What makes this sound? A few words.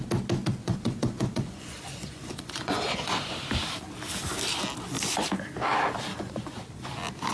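ink pad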